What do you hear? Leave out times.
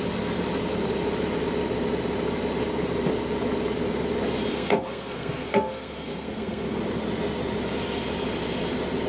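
Heavy-duty diesel engine running steadily while a wrecker lifts a stranded semi-trailer. Sharp clanks come in small groups.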